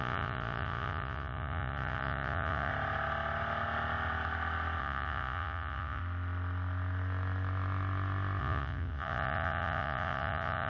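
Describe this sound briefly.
Air-cooled Volkswagen flat-four of a Formula Vee race car, heard from onboard, running at full throttle.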